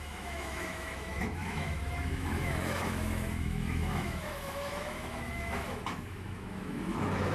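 Flatbed tow truck's engine running while its winch pulls a car up the tilted bed, with a whine that slowly wavers up and down in pitch over a low rumble.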